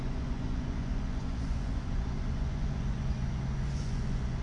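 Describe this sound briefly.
Semi-truck diesel engine running steadily, heard from inside the cab as a low drone.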